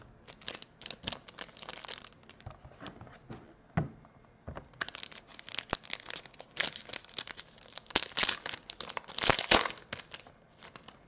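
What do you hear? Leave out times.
Silver foil trading-card pack being handled and torn open, crinkling in several spells with short pauses and sharp crackles.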